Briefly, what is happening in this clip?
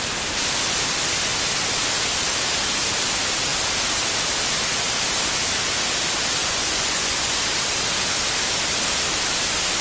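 Loud, steady static hiss like white noise on the soundtrack.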